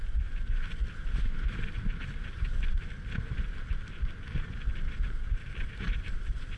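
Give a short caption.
Mountain bike rolling fast downhill over rough grass and dirt, picked up by a body-mounted action camera: a continuous rumble and whirr with frequent knocks and rattles as the bike jolts over bumps.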